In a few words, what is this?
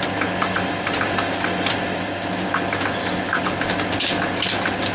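mouse and keyboard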